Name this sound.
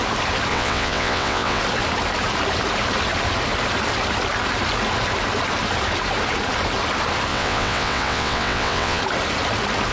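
stream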